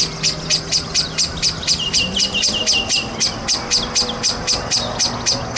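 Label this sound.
blackbird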